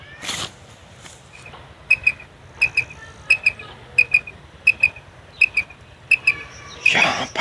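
Hand-held quail caller (tabcha) worked to imitate a quail's call. From about one and a half seconds in, it gives short groups of two or three sharp, high whistled notes, repeated about every two-thirds of a second.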